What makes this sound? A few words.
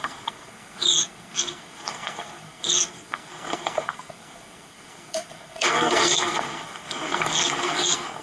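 toy washing machine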